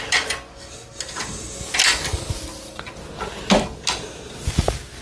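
A handful of sharp clicks and taps spaced a second or more apart, with a duller knock near the end: a screwdriver and screws working against a PC case and radiator fan frame while the radiator is fastened in.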